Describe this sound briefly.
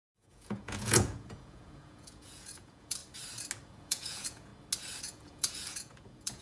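Kitchen knife cutting carrots into sticks on a plastic cutting board.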